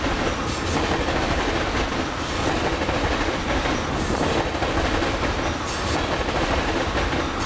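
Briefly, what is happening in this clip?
Loaded crude-oil tank cars of a freight train rolling past close by: a continuous steady rumble of steel wheels on rail, with repeated clicks as the wheels cross rail joints.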